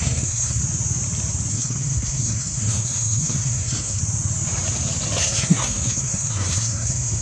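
A steady, high-pitched insect drone over a constant low rumble, with a few faint clicks about four and a half to five and a half seconds in.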